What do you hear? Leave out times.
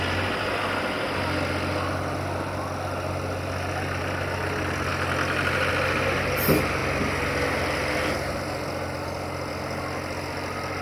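Caterpillar 302.5C mini excavator's diesel engine running steadily while the machine digs, with a whine from the hydraulics that rises and falls as the boom and bucket move.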